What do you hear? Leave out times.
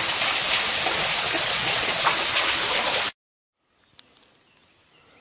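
Steady hiss of falling, splashing water, growing a little louder.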